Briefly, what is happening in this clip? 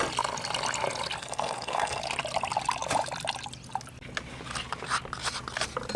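A thin stream of coconut water pours into a plastic pot.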